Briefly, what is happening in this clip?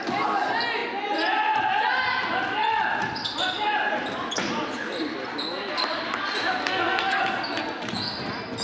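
Basketball dribbling and bouncing on a hardwood gym floor, with shouting and voices of players and spectators echoing through the gym. Short high sneaker squeaks come a few times.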